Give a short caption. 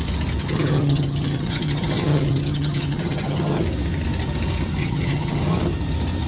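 Drag race car engines idling.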